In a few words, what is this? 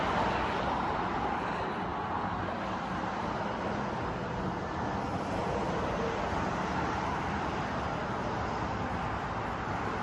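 light-rail train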